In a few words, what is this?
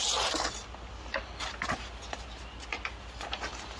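paper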